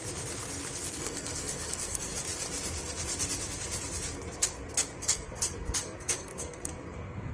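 Boora (powdered sugar) being sifted through a fine wire-mesh strainer shaken by hand over a steel bowl: a soft steady rubbing, joined about halfway by a string of light taps.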